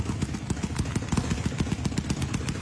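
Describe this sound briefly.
Fireworks firing in rapid, continuous succession: a dense run of launch thumps, bangs and crackling bursts like machine-gun fire.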